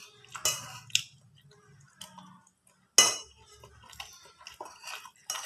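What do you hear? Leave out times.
Metal spoon clinking and scraping against a plate as rice and vegetables are scooped up, with chewing in between.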